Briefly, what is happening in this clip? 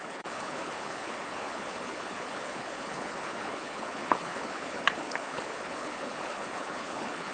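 Shallow rocky stream running steadily, with a few sharp clicks of stones knocking together as rocks are turned over by hand.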